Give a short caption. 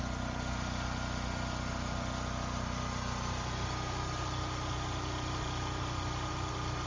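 Portable generator engine running steadily, its exhaust piped through a flexible metal hose to a through-wall muffler.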